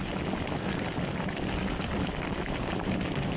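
Fish-head and bullfrog broth boiling hard in a wok, a steady dense bubbling with many small pops.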